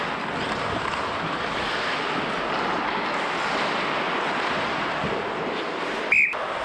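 Steady wind rush over a helmet-mounted microphone as the referee skates. Near the end comes one short, sharp blast of the referee's whistle, stopping play.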